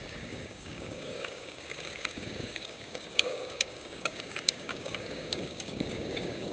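Mountain bike riding a sandy dirt trail: a low rumble of the tyres on the ground with sharp rattles and clicks from the bike as it goes over bumps, several louder ones in the second half.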